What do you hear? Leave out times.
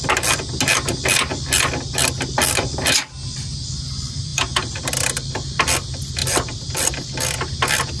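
Hand ratchet clicking in short, uneven runs as it is swung back and forth, backing out a lower control arm bolt.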